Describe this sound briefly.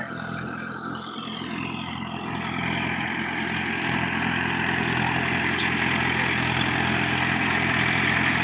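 Tractor diesel engine running steadily as it drives through a flooded paddy field.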